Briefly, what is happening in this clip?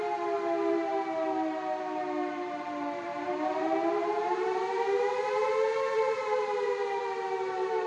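Fire station warning siren wailing continuously.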